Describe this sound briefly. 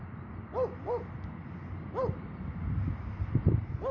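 An animal calling.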